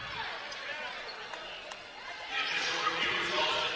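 Basketball arena ambience at a stoppage: background crowd chatter and voices in a large gym, growing louder about halfway through, with a few short squeaks from sneakers on the hardwood court.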